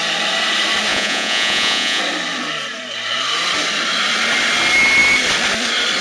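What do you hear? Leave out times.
Jeep Cherokee XJ engine revving hard under load while its tyres scrabble and spin on wet rock.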